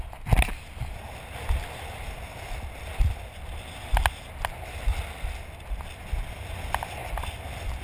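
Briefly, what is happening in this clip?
Strong wind buffeting the camera's microphone: a steady low rumble with scattered sharp knocks.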